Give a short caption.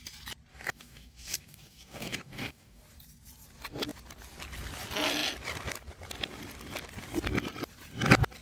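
Hands working 3D puzzle pieces: a steady run of sharp clicks and snaps as parts are pressed out and fitted together.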